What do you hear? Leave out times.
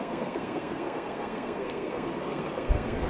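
Shallow rocky creek running over stones, a steady hiss of riffling water.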